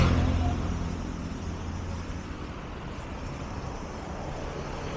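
Road traffic: a motor vehicle passes close by at the start, its engine and tyre noise loudest then and fading away over the next few seconds, with another vehicle coming up near the end.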